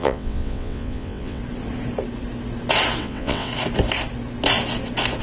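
Loose plastic LEGO Technic pieces clicking and clattering as a hand picks through the pile of parts on a table: a scatter of short clicks with two brief rummaging clatters, over a faint steady low hum.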